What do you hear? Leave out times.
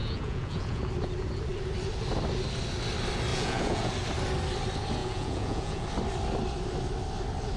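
Wind rumbling over a bicycle-mounted GoPro's microphone while riding, steady and loud.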